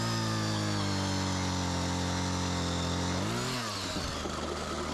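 Tanaka two-stroke powerhead on a gas ice auger running hard while drilling through pond ice. Its steady engine note sags slowly under load, dips and picks up again sharply about three and a half seconds in, then settles into a lower, rougher running.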